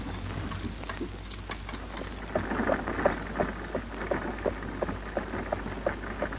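Horse's hooves clopping at about three beats a second, with the rattle of a horse-drawn buggy. It grows louder about two and a half seconds in and cuts off at the end, over a steady low hum of an old film soundtrack.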